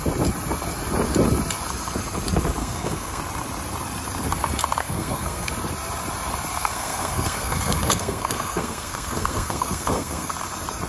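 Wind buffeting the microphone of a small electric dirt bike ridden along a dirt path, with tyre rumble and gusty, uneven swells of noise.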